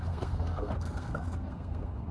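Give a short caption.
Wind rumbling on the microphone, with water lapping against shoreline rocks and a few small splashes and ticks scattered through it.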